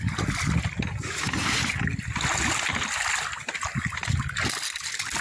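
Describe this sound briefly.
Water splashing and sloshing beside an inflatable boat as a hooked snoek thrashes at the surface, in irregular surges.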